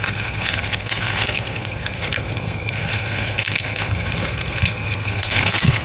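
Hand pruning shears snipping small shoots and twigs at the base of a fig tree's trunk: about five sharp, separate snips a second or so apart, the loudest one a little past halfway.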